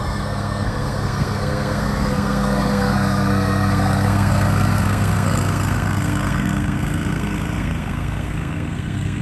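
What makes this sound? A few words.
lawn mower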